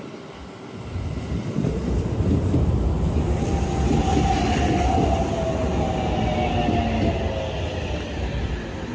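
Aichi Loop Railway electric commuter train arriving at a station: a low rumble of wheels on rail that builds as it pulls alongside. From about three and a half seconds in, a thin whine falls steadily in pitch as the train brakes and slows.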